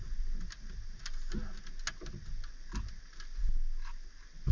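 Irregular knocks and clicks over a steady low rumble, with one strong knock about three and a half seconds in: handling noise aboard a small fishing boat.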